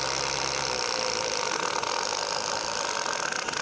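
Metabo cordless impact driver hammering a 20 cm screw into stacked wooden timber under load, a steady dense rattle that cuts off abruptly near the end as the screw is driven home.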